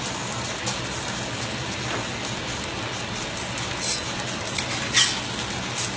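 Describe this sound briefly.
Spaghetti squash latke sizzling steadily as it fries in oil in a cast iron skillet.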